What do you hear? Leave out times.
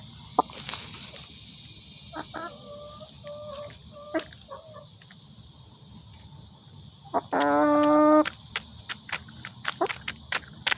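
Hens pecking pellets from a plastic feeder: a steady run of sharp beak taps.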